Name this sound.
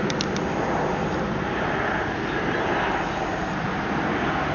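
jet airliner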